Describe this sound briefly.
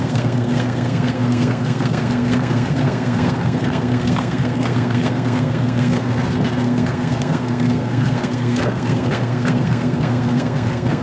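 Magic Chef 20-pound washer agitating during its wash phase: a steady motor hum under churning water, with many small clicks.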